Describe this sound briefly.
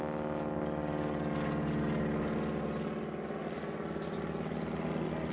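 Piston engines of two light propeller aircraft, a de Havilland Beaver and an Auster, droning steadily as they fly past in formation.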